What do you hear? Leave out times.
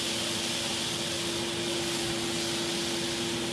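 Vacuum cleaner running with its hose down in a grain bin's center sump, sucking at soybeans to clear the hole that feeds the unload auger.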